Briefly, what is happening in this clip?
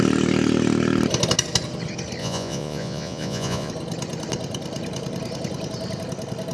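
A small single-cylinder boat engine running hard close by, its pitch rising and falling with the throttle.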